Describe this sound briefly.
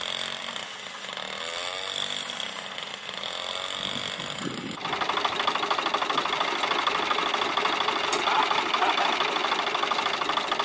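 Farm tractor's diesel engine working to free the tractor from mud, its revs rising and falling.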